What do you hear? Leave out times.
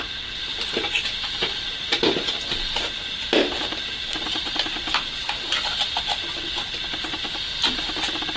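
Irregular plastic clicks, knocks and rattles as the plastic housing parts of a Hoover PurePower upright vacuum cleaner are handled and fitted back together by hand.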